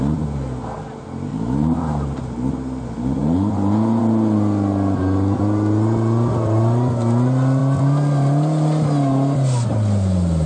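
A modified off-road competition 4x4's engine revving in quick blips, then held at higher revs with slow rises and falls as it works over a steep dirt slope. The revs drop away near the end.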